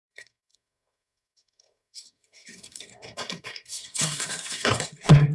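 Handling noise from plastic 3D-printer filament, PTFE tube and extruder: scraping and rustling that starts about two and a half seconds in and grows louder, with one sharp knock near the end as the extruder is set down.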